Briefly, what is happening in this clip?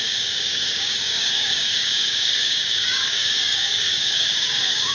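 A steady, unbroken chorus of insects shrilling high and constant.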